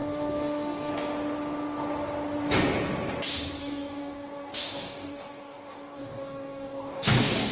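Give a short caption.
Automatic silage bagging machine working through a packing cycle.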